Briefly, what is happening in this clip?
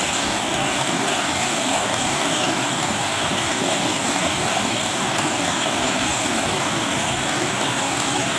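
Steady rushing and splashing of water in a small concrete-walled stream, where water pours in and churns the surface.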